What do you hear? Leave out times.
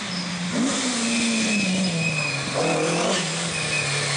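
Ford Escort Mk2 rally car's engine revving hard, its pitch climbing through each gear and dropping sharply on the shifts and lifts, with quick rises and falls for the corners.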